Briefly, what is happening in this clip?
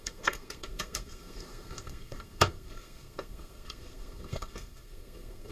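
Hands fitting an LCD controller panel in a plexiglass case onto 3D-printed PLA brackets: scattered, irregular light clicks and taps of plastic parts.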